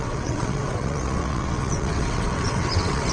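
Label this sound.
outdoor ambience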